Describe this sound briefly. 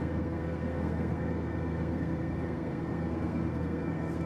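Airbus A321 jet engines heard inside the passenger cabin in flight: a steady, even drone with several steady high tones over it.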